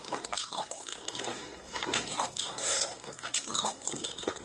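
Close-miked mouth sounds of chewing pork offal and rice: irregular wet smacks and sharp clicks, several a second.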